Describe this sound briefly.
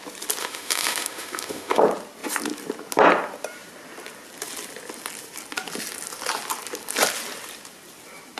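Crunchy slime being squeezed and worked in plastic piping bags, giving a steady run of irregular crinkles and crackles.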